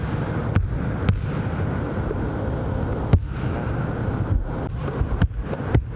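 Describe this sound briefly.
Basketball bouncing on a hard court.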